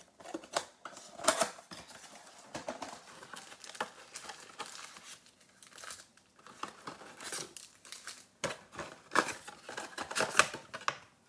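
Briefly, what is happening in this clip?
Trading-card packaging being crinkled and torn: a cardboard card box opened and its stack of foil-wrapped packs handled.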